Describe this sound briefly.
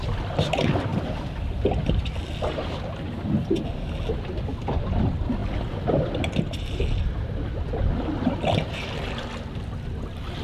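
Water slapping irregularly against the hull of a drifting fishing boat, over a steady rush of wind and sea.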